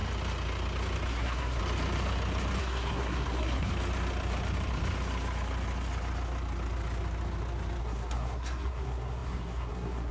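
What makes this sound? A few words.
tractor engine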